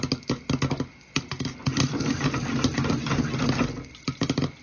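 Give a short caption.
Popcorn kernels popping in oil in a lidded stainless frying pan.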